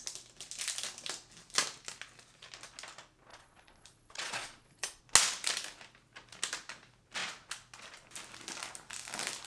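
Clear plastic protective wrap being peeled and pulled off a new iMac's screen and stand, crinkling and rustling in irregular bursts, with one sharp crackle a little past halfway.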